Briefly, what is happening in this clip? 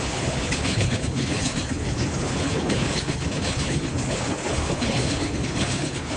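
Freight train of enclosed autorack cars rolling past close by: a steady rumble of wheels on rail, with frequent clicks and clatter as the wheels cross rail joints.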